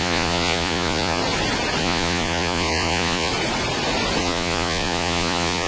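Floodwater rushing fast along a flooded street, a steady, even rushing noise.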